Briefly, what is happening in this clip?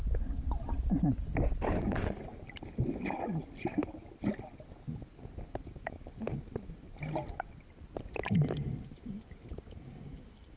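Muffled underwater sound picked up by a camera in a waterproof housing: a low rumble of moving water with gurgling bubbles and many short clicks and knocks.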